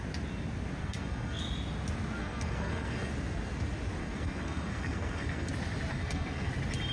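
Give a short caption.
Steady low rumble of road traffic, with scattered light clicks and two brief squeaks as a tubeless tyre puncture plug is worked into the tread with a T-handle insertion tool.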